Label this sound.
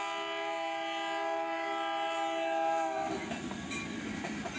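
locomotive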